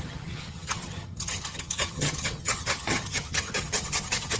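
Tonka bean grated on a fine microplane rasp: quick, faint scraping strokes in a fast, even run, starting about a second in.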